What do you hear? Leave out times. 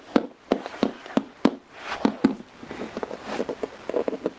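Plastic toy horse figurines tapped and walked across a wooden floor.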